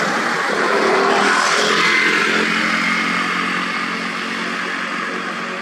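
A distant engine passing by, swelling to its loudest about one and a half seconds in and then fading away.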